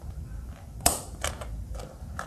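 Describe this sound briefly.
Paper rustling as a small notebook's pages and picture postcards are handled and leafed through, in spells, with a few sharp clicks.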